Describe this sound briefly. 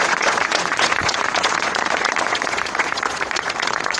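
An audience applauding.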